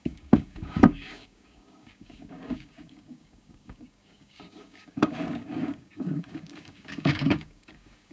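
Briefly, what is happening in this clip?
Handling noise close to the microphone.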